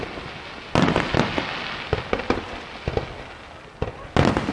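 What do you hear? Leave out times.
Professional fireworks display: aerial shells bursting in a string of sharp bangs at uneven intervals, with hiss and crackle between them.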